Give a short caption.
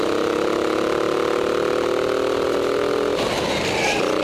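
Go-kart engine running under power, its pitch rising slowly as the kart gathers speed along a straight.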